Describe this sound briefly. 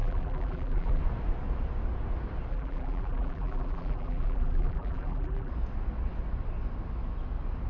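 Steady low rumble of background ambience, even throughout with no distinct events standing out.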